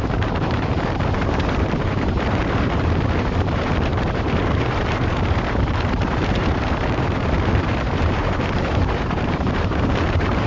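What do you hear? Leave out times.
A 26-foot Cheetah Wildcat deck boat running at high speed, about 50 to 64 mph. Wind buffets the microphone in a steady rush, mixed with engine and hull-on-water noise, and the level holds even throughout.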